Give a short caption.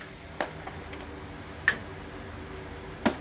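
Four sharp plastic clicks and taps as a plastic oil bottle and a metal filler funnel are handled while engine oil is topped up in an oil change, the last two the loudest. A steady low hum runs beneath them.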